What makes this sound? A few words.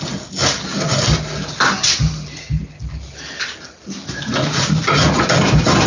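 hand shave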